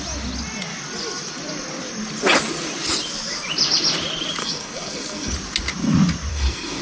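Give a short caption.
Scattered knocks and handling sounds on a small plastic boat while fishing, over a faint outdoor background.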